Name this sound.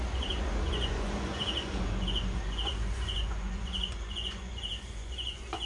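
insect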